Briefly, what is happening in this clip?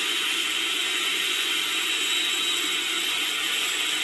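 Milwaukee M18 compact cordless hand vacuum running flat out on an M18 5.0Ah battery, its motor giving a loud, steady high whine over a rush of air. The intake is choked with a thin sleeve and a wet tissue, so the motor is running under load.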